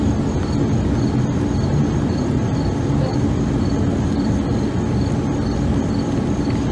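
Steady outdoor background: a low hum, with insects chirping in short high-pitched pulses about twice a second.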